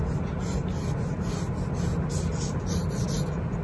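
Pencil sketching on paper: short, faint scratching strokes, two or three a second, over a steady low room hum.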